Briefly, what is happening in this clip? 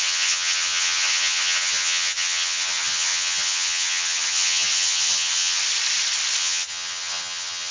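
Oil sizzling in an aluminium frying pan as chopped onion and tomato sauté, stirred with a wooden spatula that clacks against the pan now and then.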